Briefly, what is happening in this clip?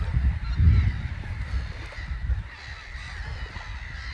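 A flock of geese honking continuously in flight, many calls overlapping.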